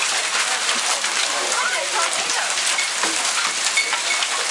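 Heavy hail mixed with rain pelting a covered patio and the yard around it: a loud, steady clatter of countless small impacts over a rushing hiss.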